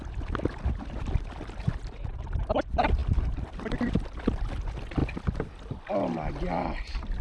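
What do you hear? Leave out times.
Kayak being paddled across a lake: paddle strokes and water splashing and lapping against the hull, over a steady low rumble of wind on the microphone.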